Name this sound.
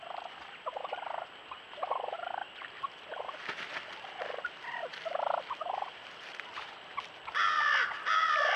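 turkey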